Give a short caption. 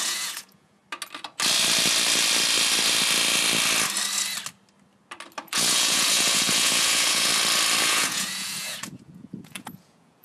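Hitachi WR18DBDL 18 V brushless 1/2-inch cordless impact wrench, set to its highest power mode, hammering six wheel nuts loose one after another.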